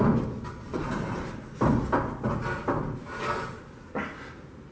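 Knocks and scrapes as a hollow decorative wall block is handled and set into mortar, about five sharp knocks at uneven intervals.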